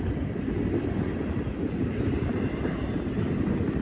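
Freight train cars rolling past: a steady, loud rumble of wheels on rail.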